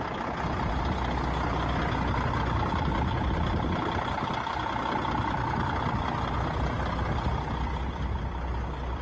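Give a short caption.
DAF XF105 truck's 12.9-litre PACCAR MX straight-six diesel idling steadily.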